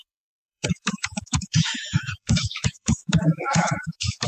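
Typing on a computer keyboard: a quick run of keystroke clicks that starts about a second in.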